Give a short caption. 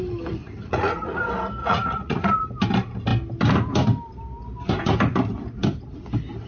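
Irregular knocks and clicks of rocks and tank decor being handled against a glass aquarium.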